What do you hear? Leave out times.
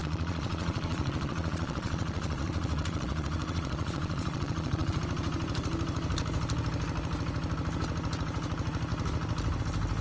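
Kubota single-cylinder diesel engine of a two-wheel hand tractor running steadily under load as it plows a flooded rice paddy.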